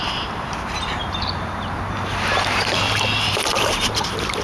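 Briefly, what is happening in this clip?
Hand-paddling a small barrel-pontoon catamaran: several paddle strokes splash and knock in the water.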